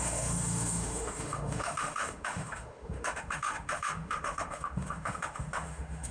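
Paint-loaded sponge dabbing against a wall, a quick, irregular run of soft pats starting about a second in and stopping about a second before the end.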